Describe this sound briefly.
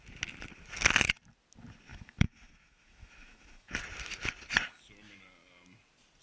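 Handling noise from a camera being picked up and positioned: scrapes and rustles of cloth.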